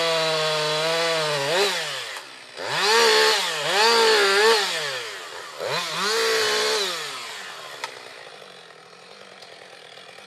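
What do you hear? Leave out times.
Two-stroke chainsaw running, its pitch wavering up and down.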